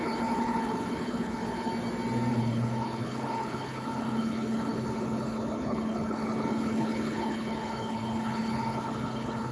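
Sanitaire commercial upright vacuum running on frieze carpet, a steady motor whine with a deeper hum that comes and goes as the head is worked back and forth.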